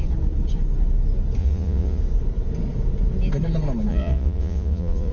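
Steady low rumble of a car's engine and road noise heard from inside the cabin, with brief voices about two-thirds of the way through.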